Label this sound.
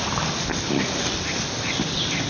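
horse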